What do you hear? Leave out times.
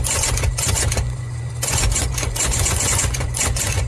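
Late-1960s IBM Model D electric typewriter typing at a steady pace, a fast run of sharp key strikes broken by a couple of short pauses. The motor hums steadily underneath.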